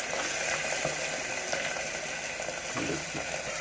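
Chopped vegetables frying in hot mustard oil in a pressure cooker, with a steady sizzle. A sharp knock comes near the end.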